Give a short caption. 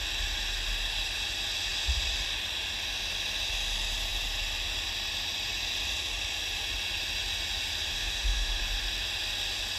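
Gas brazing torch flame hissing steadily as it heats a steel part for silver brazing.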